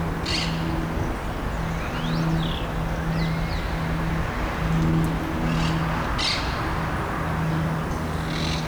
Soundscapes > Urban
20251203 busstop cars people birds annoying stressful
cars, people, stop, bus, annoying, birds, stressful